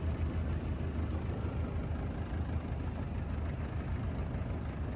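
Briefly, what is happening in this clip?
Engine of a motorized Kerala backwater boat running steadily while cruising: a steady low drone with a rushing wash over it.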